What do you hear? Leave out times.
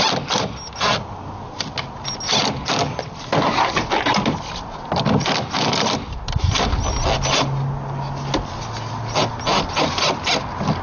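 Cordless driver whirring in short runs as it backs out the 8 mm screws on the air intake tube's hose clamps, amid many sharp clicks and knocks of the tool and the plastic intake tube being handled.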